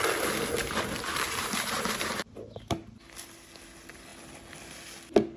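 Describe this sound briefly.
Dry food poured from a plastic packet into a canister.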